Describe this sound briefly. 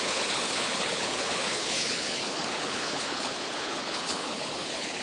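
Steady rushing of a waterfall.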